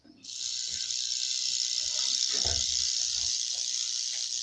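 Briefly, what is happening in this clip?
Rattlesnake buzzing its tail rattle.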